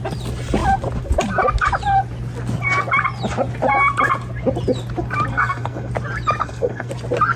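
Chickens clucking: short clucks in little bursts about every second, over a low steady hum.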